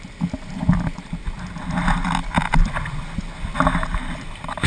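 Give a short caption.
Snowboard sliding slowly over packed snow: an uneven low rumbling scrape.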